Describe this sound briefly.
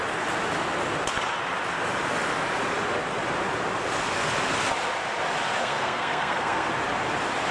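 Steady loud rush of hockey rink noise, skates scraping across the ice.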